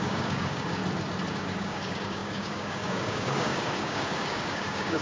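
Steady low rumble of a car engine running, starting suddenly and holding even throughout.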